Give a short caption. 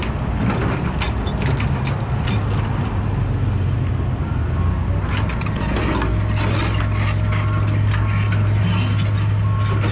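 Diesel engines of John Deere track excavators running with a steady low drone.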